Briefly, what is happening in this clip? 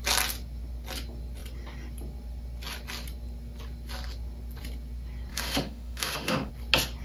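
Gritty acrylic texture paste being scraped and spread onto a canvas in short, irregular strokes, over a steady low hum.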